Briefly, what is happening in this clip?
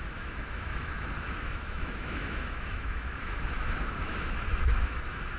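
Steady wind and road rumble on a camera riding along a paved road.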